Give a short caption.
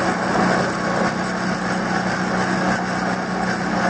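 Old half-horsepower, 1725 rpm electric motor running steadily under load while driving a car alternator, pulled down to about 1676 rpm. A steady hum.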